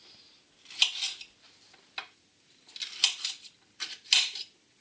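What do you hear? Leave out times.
Kitchen knife cutting a red pepper on a glass chopping board.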